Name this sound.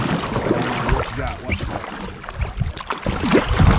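water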